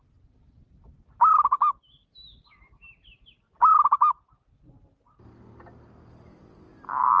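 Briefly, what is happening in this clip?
Zebra dove (perkutut) lure calls.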